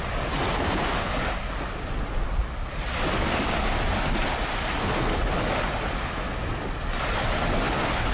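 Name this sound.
ocean waves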